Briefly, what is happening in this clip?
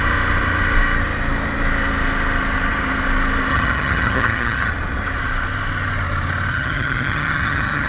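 KTM 790 Adventure's parallel-twin engine running while the bike is ridden, its pitch rising and falling several times with the throttle.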